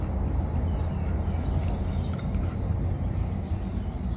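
Insects chirring steadily, with a low steady rumble beneath and a few faint scrapes of a knife cleaning small fish.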